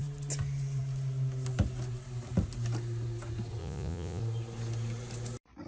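A steady low hum, with a few sharp clicks over it. It cuts off suddenly near the end.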